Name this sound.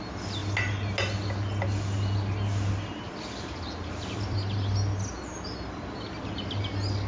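utensils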